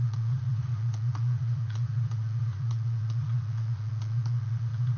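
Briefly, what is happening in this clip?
A steady low electrical hum.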